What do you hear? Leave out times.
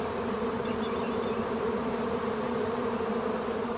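Steady, dense buzzing of a large honey bee swarm massed on and around a hive as the bees move inside.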